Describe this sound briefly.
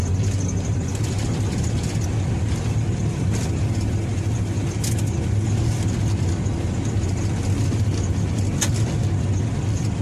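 A car's engine and tyres on an unpaved forest road, heard from inside the cab: a steady low drone with road noise.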